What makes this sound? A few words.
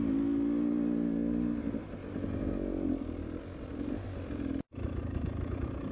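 dirt bike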